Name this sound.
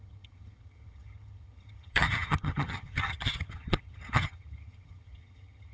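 boat hull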